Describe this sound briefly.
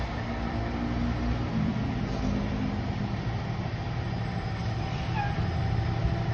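Fire engine's diesel engine running as it pulls out of the station bay and drives past, growing louder as it approaches.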